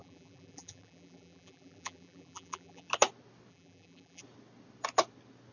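Computer keyboard being typed on: a dozen or so faint, irregular key clicks, the loudest cluster about three seconds in.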